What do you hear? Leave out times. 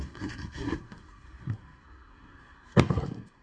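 Cast lead pieces handled and knocked against a wooden workbench top: a run of knocks and scrapes.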